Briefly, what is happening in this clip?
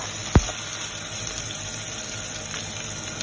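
Chopped red onions, green chillies and garlic sizzling in hot oil in a steel kadai as they are stirred with a metal spoon.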